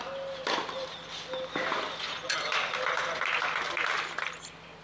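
A tennis ball struck once by a racket about a second in, then an irregular flurry of short sharp knocks and clicks for about two seconds.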